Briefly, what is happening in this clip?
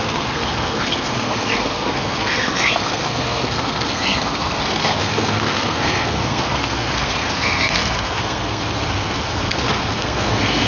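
Garden stream water trickling steadily over stones, with short bird chirps scattered throughout and a few sharp clicks.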